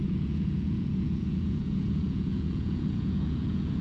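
Several motorcycle engines idling together, a steady low rumble.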